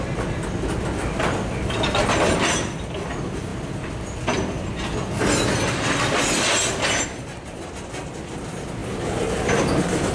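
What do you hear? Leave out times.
Freight cars, tank cars and a boxcar, rolling through a road crossing, their wheels clacking over the rail joints with some wheel squeal.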